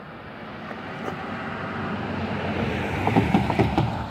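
A road vehicle passing close by, its tyre and engine noise building steadily and peaking near the end, with a cluster of short knocks toward the end.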